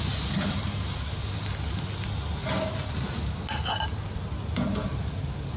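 Freshly grilled lamb rump steaks sizzling in their juices on a plate, with a few light metal tong clinks against the plate about halfway through.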